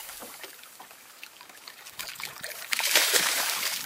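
A hooked bass thrashing and splashing at the water surface. A few small splashes come first, then a loud burst of splashing about three seconds in.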